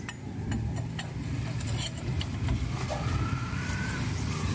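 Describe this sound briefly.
An engine running steadily, with sharp metallic clinks from a lug wrench and pipe extension working the wheel nuts of a heavily loaded truck.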